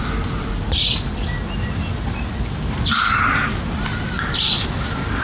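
Birds calling: three short calls spread across the few seconds, with faint thin chirps between them.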